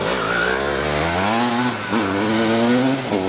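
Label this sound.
motorcycle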